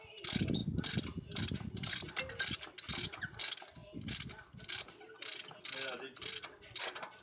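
Ratchet wrench on an extension and spark plug socket, clicking on each back-swing in a steady rhythm of about two strokes a second as it turns a spark plug in the cylinder head.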